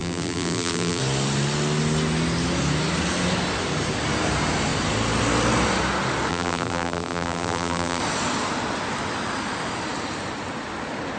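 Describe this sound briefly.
Street traffic.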